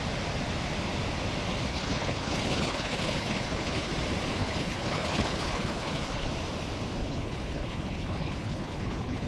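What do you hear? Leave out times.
Steady rushing noise of ocean surf and moving water, heard from a camera held at water level among breaking waves.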